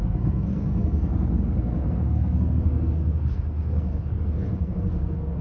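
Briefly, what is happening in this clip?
Daewoo FX116 coach driving along, heard from a seat inside the cabin: a steady low engine and road rumble with a faint engine hum above it.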